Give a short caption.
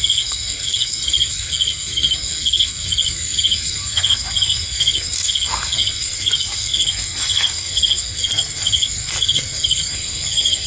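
Night insects calling.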